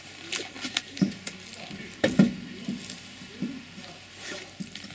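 Scattered light clicks and knocks, about eight in all, of hands and tools working at a UAZ Patriot's front wheel. The sharpest knock comes a little past two seconds in.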